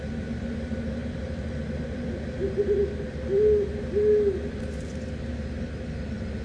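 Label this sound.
owl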